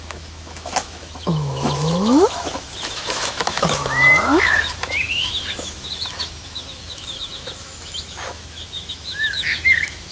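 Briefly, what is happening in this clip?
Hen and her young chicks foraging: the chicks peep over and over in short high notes.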